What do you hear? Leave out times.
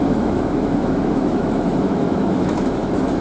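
Steady rumble and road noise of a moving vehicle, heard from on board.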